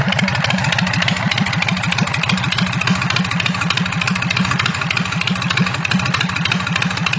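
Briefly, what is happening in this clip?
2008 Big Bear Choppers Sled ProStreet's V-twin engine idling steadily, with an even, fast beat of firing pulses.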